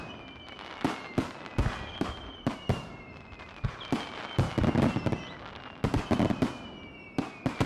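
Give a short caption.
Aerial firework shells bursting in a dense barrage.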